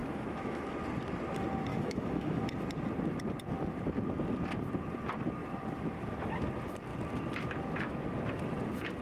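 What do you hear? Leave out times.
Ship moving through broken pack ice: a steady noise of engine, water and ice along the hull, with wind on the microphone and scattered short clicks.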